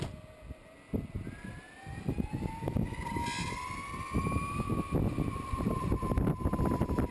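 Electric skateboard motor whining, its pitch rising steadily through the first half as it speeds up and then holding. Under it the wheels rumble on the asphalt and wind buffets the microphone.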